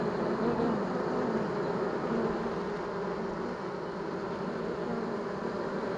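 A dense crowd of honey bees from a freshly hived swarm buzzing at the hive entrance, close to the microphone: a steady hum with several pitches that waver up and down.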